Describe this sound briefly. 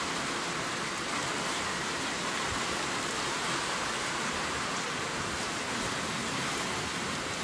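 Steady rain falling: an even hiss with faint scattered ticks of individual drops.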